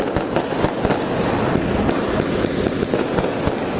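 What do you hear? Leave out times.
Aerial fireworks display.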